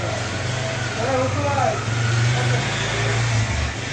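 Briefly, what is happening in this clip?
Background voices over a steady low hum, with no clear chopping or cutting sounds.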